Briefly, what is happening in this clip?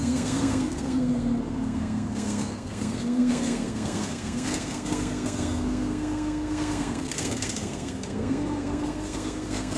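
Bus engine and drivetrain heard from inside the passenger saloon while driving: a steady droning hum that slowly rises and falls in pitch with the speed, over road noise and small rattles from the body. The bus is running in limp mode.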